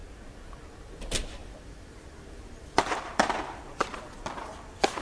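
Beach tennis paddles striking the ball: a single sharp pop a little over a second in, then four more spaced about half a second to a second apart from about three seconds in.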